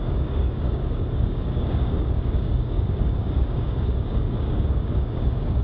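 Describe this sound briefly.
Steady low rumble of a vehicle driving at road speed.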